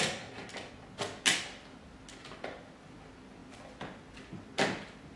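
Sharp clicks and knocks of a hard plastic ring-flash control unit being handled, several at irregular intervals, the loudest about a second in and again near the end.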